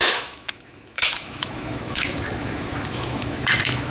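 A sauce-coated king crab leg shell snapped apart by hand with one loud, sharp crack about a quarter second in. A few smaller cracks and crunches follow later.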